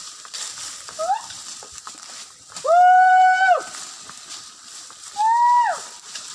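Loud, high-pitched hooting calls: a short rising whoop, then two long held notes about a second each, the second a little higher. Each long note slides down at its end.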